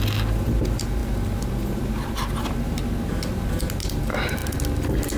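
Plastic Bionicle and LEGO Technic parts clicking and rattling as they are handled and pushed together, a scattering of small clicks over a low steady hum.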